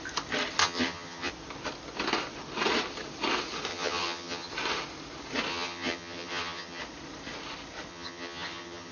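People biting into and chewing hard, flat round butter cookies: irregular crisp crunches close to the microphone, frequent at first and thinning out toward the end.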